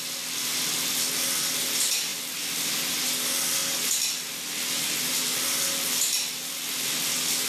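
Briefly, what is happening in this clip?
Automatic bag stitching machine running.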